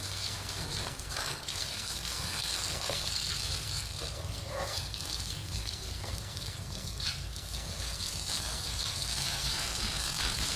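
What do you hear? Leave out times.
Water from an open garden hose spraying onto a mud-caked ATV, a steady hissing splatter.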